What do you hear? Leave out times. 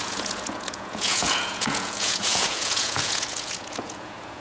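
Disposable plastic gloves and packaging crinkling and rustling in irregular bursts, with small clicks, as hands handle croissant dough on a wooden board.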